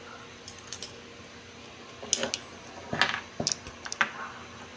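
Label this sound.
wristwatch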